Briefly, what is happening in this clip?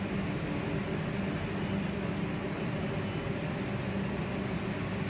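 Industrial machinery running steadily, a constant low hum with a rattle, with a few sharp metallic clicks now and then.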